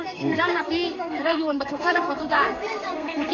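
A woman speaking, with people chattering around her.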